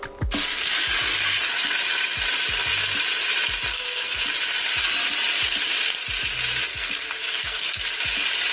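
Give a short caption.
Chicken drumsticks sizzling and crackling in hot oil in a pot as they are browned, with clicks, scrapes and knocks from a metal spatula moving them against the pot.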